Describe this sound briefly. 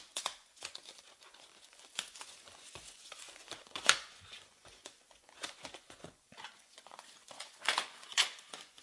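Plastic wrapping crinkling and tearing as a sealed box of Topps Finest baseball cards is opened by hand and its packs are handled.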